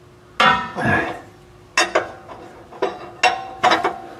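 Large 1¾-inch wrench clinking against a steel nut and fitting as it is set on and pulled round one flat at a time: about seven sharp metallic clinks with a brief ring, the first a longer scraping clatter.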